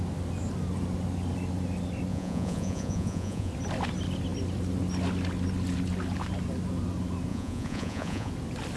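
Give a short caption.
Shallow muddy water splashing and sloshing lightly as people wade and handle a cast net.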